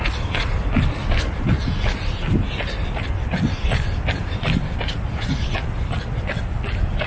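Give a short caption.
Footsteps of a person walking at an even pace on a concrete path, a steady run of regular steps.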